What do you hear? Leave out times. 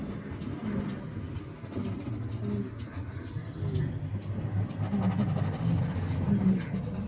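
A colouring pencil scratching back and forth across paper in quick shading strokes, filling in the saffron stripe of a flag drawing.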